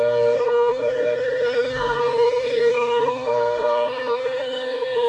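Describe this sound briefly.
ACA Hurricane MKII rotating outdoor warning siren sounding a steady alert signal, a continuous two-note chord that swells and fades slightly as the horn turns.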